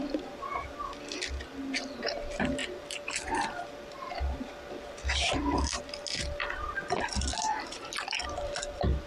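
Close-miked chewing and mouth sounds as food is eaten by hand: soft, irregular smacks and clicks, with a faint steady hum underneath.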